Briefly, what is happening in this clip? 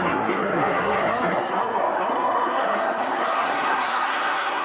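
Jet engines of a formation of fighter jets running loudly as they fly overhead, a steady roar with a slow sweeping, whooshing shift in its tone as they pass.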